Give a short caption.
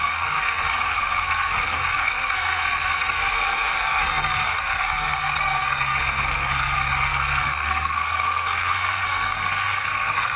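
Rotax Max 125cc two-stroke kart engines racing at full throttle, heard from a camera on a kart in the pack: a loud, steady engine note throughout.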